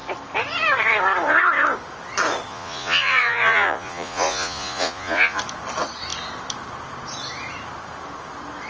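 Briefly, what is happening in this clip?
Kitten meowing.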